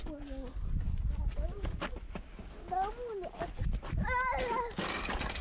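Children's high-pitched voices calling out, with crunching footsteps and scuffs on loose stony ground. About five seconds in there is a brief, loud rush of noise.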